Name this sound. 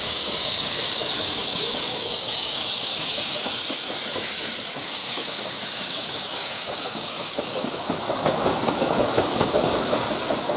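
steam locomotive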